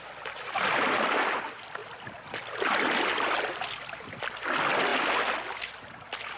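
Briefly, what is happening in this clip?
Canoe paddle strokes through calm water.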